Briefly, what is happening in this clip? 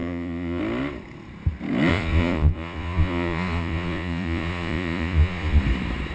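Dirt bike engine on a motocross track, revving up and easing off over and over as the rider works the throttle, heard through a helmet camera. Sharp knocks cut in a few times.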